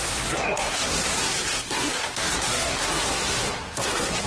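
Heavy, sustained gunfire from several guns in a firefight, shots overlapping almost continuously with short breaks about one and a half and three and a half seconds in.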